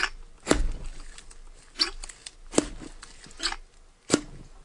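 Sharp metallic clicks and knocks, about seven spread over several seconds, as the steel parts of a portable hydraulic ram cylinder are handled and an attachment is threaded onto its rod.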